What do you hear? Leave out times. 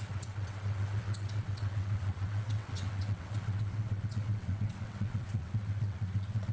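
Wind buffeting the microphone: a loud, steady, fluttering low rumble, with a few sharp clicks.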